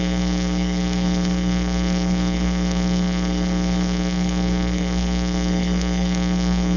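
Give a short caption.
Steady electrical mains hum with a faint hiss, unchanging throughout.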